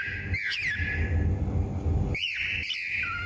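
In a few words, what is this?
cockatiel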